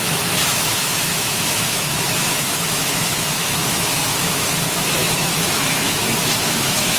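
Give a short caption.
Thin-sliced marinated steak sizzling steadily on a hot flat-top griddle, a dense hiss.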